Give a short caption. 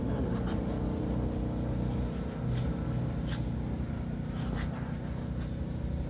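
Steady low hum of a large indoor hall, with a few faint, scattered clicks.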